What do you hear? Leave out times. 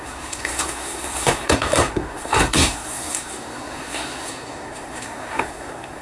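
Sharp plastic clicks and knocks from hands working a JVC GY-HD201E camcorder's body as its flip-out LCD screen is swung open. There are a few single clicks.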